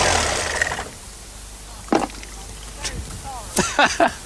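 A car engine, just switched off, runs down and falls quiet within the first second. Then come a single sharp click about two seconds in and a quick run of four or five sharp clicks or knocks near the end.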